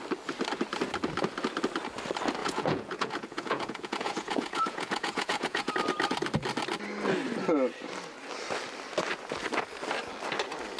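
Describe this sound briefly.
Indistinct conversation: people talking at once, with words too unclear to make out.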